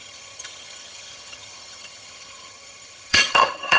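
Chicken juice boiling in a wok with a faint steady hiss. A little over three seconds in come three loud, sharp clinks with a brief ring as a plate of chopped spring onions is knocked against the wok to tip them in.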